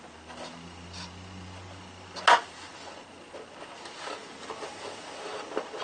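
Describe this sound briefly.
Light clicks, taps and scraping of small metal parts and a hand tool being worked inside a balsa model-airplane wing while fitting a bellcrank mount.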